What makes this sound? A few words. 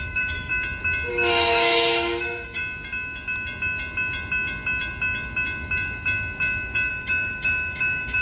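crossing bell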